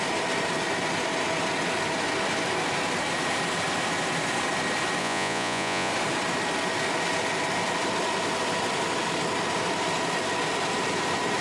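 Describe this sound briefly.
Bell 206L4 LongRanger helicopter in cruise flight, heard inside the cockpit: a steady rush of turbine and rotor noise with a constant high whine over it.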